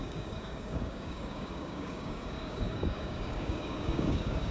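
A tram approaching on street track: a low rumble with a steady high whine, growing louder toward the end.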